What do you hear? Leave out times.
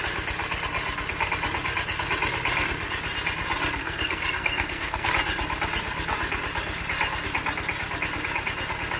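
A small engine idling steadily with a fast, even beat.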